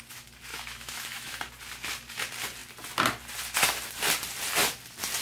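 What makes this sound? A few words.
bubble wrap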